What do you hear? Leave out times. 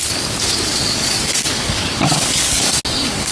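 Leaves and twigs rustling, with irregular snaps and clicks as small green fruits are plucked by hand from the branches of a tree.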